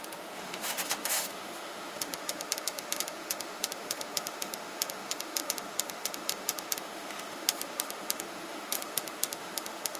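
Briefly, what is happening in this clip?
TIG welding on thin steel sheet.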